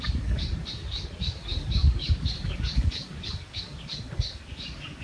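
Young chickens calling: a steady run of short, high peeps, about three or four a second, over low rustling.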